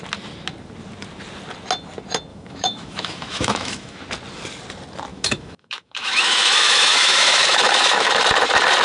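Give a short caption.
Scattered knocks and clicks of a log being handled and clamped in a bench vise.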